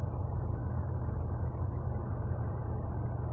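A steady low rumble, like a motor running in the background, with no distinct individual sounds.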